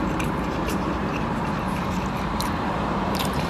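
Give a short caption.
A man biting into and chewing a piece of rotisserie chicken: soft, wet mouth sounds and a few faint clicks over a steady low hum.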